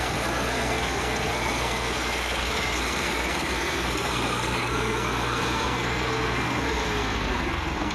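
Swaraj tractors' three-cylinder diesel engines running steadily at low revs, close by, as the tractors roll slowly on a brick road.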